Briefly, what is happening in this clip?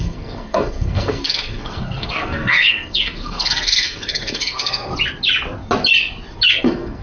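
A cage full of canaries chirping and calling, many birds at once, with some wing fluttering.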